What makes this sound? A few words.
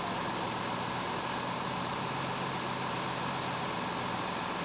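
fire engine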